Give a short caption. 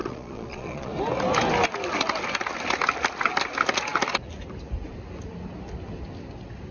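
Tennis spectators applauding briefly after a point, a dense patter of clapping that cuts off suddenly. It is set in a steady murmur of crowd voices.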